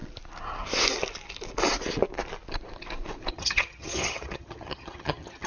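Crunchy bites and chewing of breaded fried chicken, in repeated crackly bursts close to the microphone.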